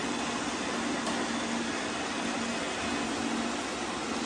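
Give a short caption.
Several robot vacuum cleaners running together on a tile floor, giving a steady whirring hiss from their suction fans and spinning brushes as they pick up confetti.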